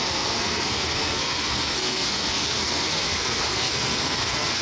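Waterfall pouring over rock ledges close by: a steady, even rushing of falling water.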